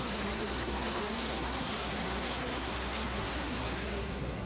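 Steady rushing noise of wind and water on a moving river cruise boat, over a low engine hum; the hiss softens a little near the end.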